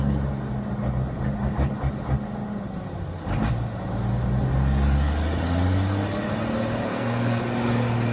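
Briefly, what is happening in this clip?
Motor vehicle engine running hard, its revs rising and falling repeatedly.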